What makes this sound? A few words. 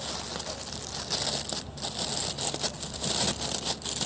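plastic bag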